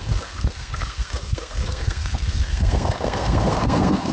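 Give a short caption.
Wind buffeting the microphone.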